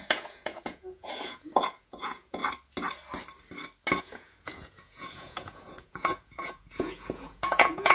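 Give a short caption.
Clinks, knocks and scrapes of a utensil against a metal saucepan as sauce is poured and scraped out into a casserole dish of pasta.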